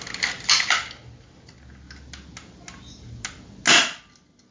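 Airsoft Glock 17 pistol handled with a quick run of clicks and clacks in the first second, then a single sharp shot about four seconds in, the loudest sound, with a short tail. That shot reads about 244 fps with a 0.12 g BB.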